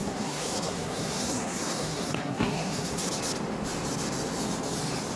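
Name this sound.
chalkboard eraser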